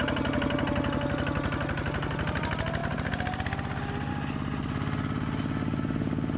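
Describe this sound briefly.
Single-cylinder diesel engine of a two-wheel walking tractor (power tiller) running hard as it hauls a loaded trailer through mud, with a rapid chugging beat.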